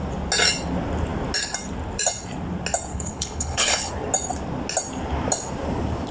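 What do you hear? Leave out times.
Metal spoon and fork clinking and scraping against a plate while eating, with about fifteen sharp, irregular clinks.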